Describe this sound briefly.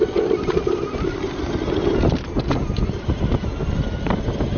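An electric scooter, its 10-inch front hub motor driven by a 72 V controller, accelerating hard from a standstill to about 30 mph. Wind buffets the handlebar microphone over a low road rumble.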